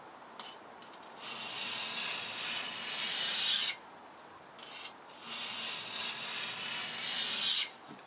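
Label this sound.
sword sharpening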